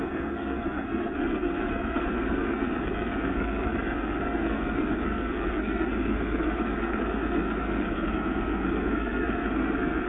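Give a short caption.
Wood lathe running at a steady speed, its motor giving a constant hum, while strips of sandpaper are held against the spinning turned wood.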